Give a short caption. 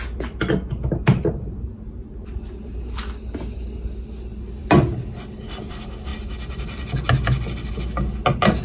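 Wooden spatula scraping and knocking against a nonstick frying pan as a pancake is loosened and flipped, with a few sharp knocks.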